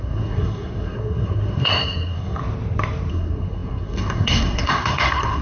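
Steel spoon clinking and scraping against a glass mixing bowl as brown sugar is tipped into melted ghee: one sharp ringing clink about two seconds in, a few lighter taps, then a quick run of clicks near the end.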